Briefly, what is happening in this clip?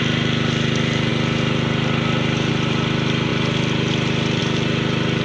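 Engine-driven water pump running steadily, feeding water through a hose into a hand-turned well-boring pipe, with water splashing at the bore.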